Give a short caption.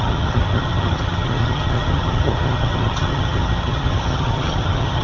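Steady mechanical hum and rush of air from fans or air-handling equipment, unchanging in level, with a deep low drone under it.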